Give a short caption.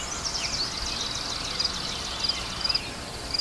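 Dawn chorus: several songbirds singing at once, overlapping trills and warbled phrases, with a high repeated note running underneath.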